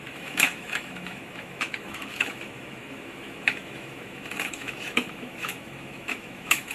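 Irregular light clicks and taps from handling plastic electrical junction boxes and pushing wires through them.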